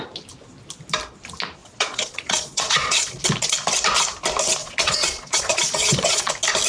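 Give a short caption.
A fine rasp zester scraping orange peel in short separate strokes, over a stainless steel KitchenAid mixer bowl.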